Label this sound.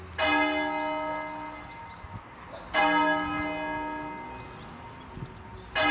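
church bell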